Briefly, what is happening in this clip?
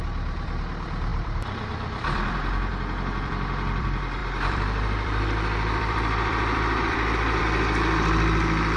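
Caterpillar D4C bulldozer's diesel engine, first idling unevenly.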